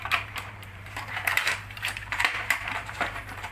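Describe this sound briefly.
Plastic housing of a Samsung washing machine control panel being pried apart and handled with a screwdriver: irregular clicks, snaps and taps of plastic clips and parts, coming in clusters.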